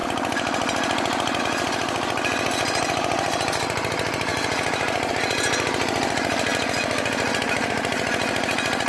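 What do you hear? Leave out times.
Small 5 hp single-cylinder diesel engine of a power tiller running steadily under load as it tills soil, with a fast, even chatter.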